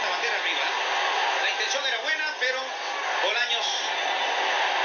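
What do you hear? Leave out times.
Men's voices over the steady noise of a stadium crowd at a football match.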